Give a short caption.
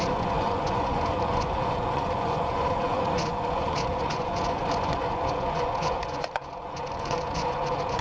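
Steady rush of wind over a camera mounted on a moving road bicycle, mixed with the hum and fine crackle of the tyres rolling on coarse asphalt.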